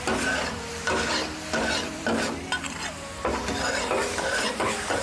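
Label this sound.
spatula on griddle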